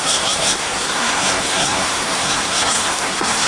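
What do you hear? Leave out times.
Felt-tip marker squeaking on a whiteboard in short strokes as handwriting is written.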